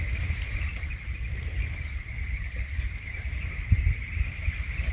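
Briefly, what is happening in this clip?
A steady insect chorus, a high even buzz, over a low rumble.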